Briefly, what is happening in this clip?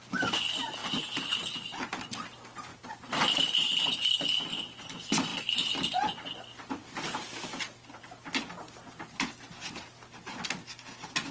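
Cavachon and Shichon puppies playing and wrestling: paws scratching and scuffling on a plastic pool and dog bed, with a few faint whimpers. Several louder stretches of rustling come and go.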